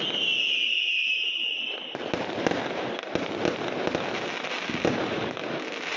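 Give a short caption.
Fireworks going off without a break: dense, rapid bangs and crackling.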